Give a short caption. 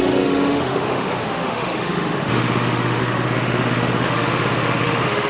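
Small gasoline engine of a Frontier portable band sawmill running at working speed while the bandsaw blade cuts a board off a large red oak log.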